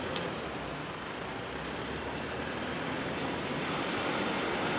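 Road traffic on a city street: a steady wash of engine and tyre noise that slowly grows louder as vehicles pass.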